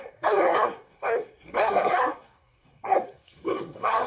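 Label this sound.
dog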